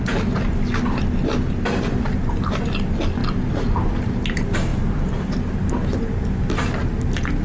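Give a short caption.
Close-miked chewing of a mouthful of pan-fried noodles and fresh, crunchy stir-fried vegetables, with frequent short crunches at an irregular pace.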